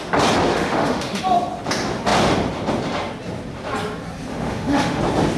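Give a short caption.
Several heavy thuds of wrestlers' bodies hitting the raised wrestling ring's canvas, over voices shouting in an echoing hall.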